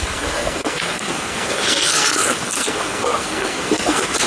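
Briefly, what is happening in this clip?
Close-up eating sounds: biting into and chewing soft, juicy food, with many short mouth clicks and smacks and a few brief slurping bursts.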